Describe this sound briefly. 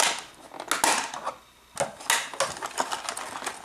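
Scissors snipping through a toy's plastic blister packaging, with the plastic handled as the toy comes free: a string of irregular sharp snips and clicks.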